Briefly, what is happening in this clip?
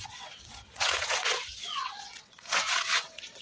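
Fresh papaya leaves being chopped with a knife and handled on a sack cloth.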